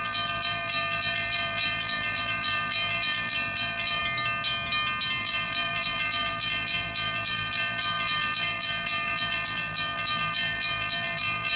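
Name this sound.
crossing bell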